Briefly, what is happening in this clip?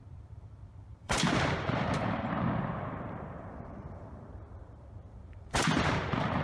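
M1 Garand rifle firing .30-06 rounds.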